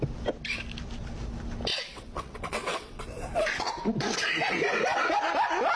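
A man's stifled laughter, with snickers and cough-like snorts, getting louder about halfway through.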